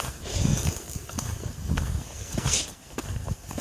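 Footsteps of a person walking over dry grass and a dirt track: irregular soft thuds with light crunching and rustling.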